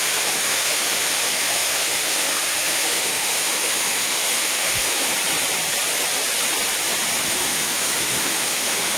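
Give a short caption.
Steady rushing hiss of flowing water, even and unbroken.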